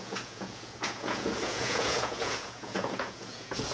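A waterproof coated-nylon roll-top bag rustling and scraping as it is picked up and handled, with a few sharp knocks.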